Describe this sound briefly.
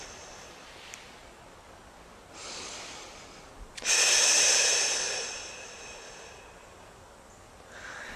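A woman's breathing in three cycles: a quiet inhale.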